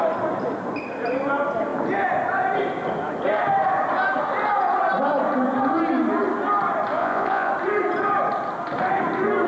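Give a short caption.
Many voices talking at once in a gymnasium, with a basketball bouncing on the hardwood court during play.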